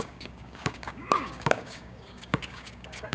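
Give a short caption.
Pickleball paddles striking a hard plastic ball and the ball bouncing on the court in a rally.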